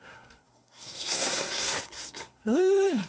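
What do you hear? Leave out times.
Eating sounds from gnawing meat off a pork neck bone.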